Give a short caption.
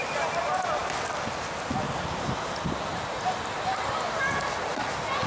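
Footfalls of a group of rugby players jogging together on artificial turf in studded boots.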